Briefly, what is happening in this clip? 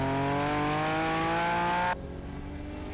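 Straight-piped Porsche 997 Carrera S flat-six, mufflers bypassed, accelerating hard away.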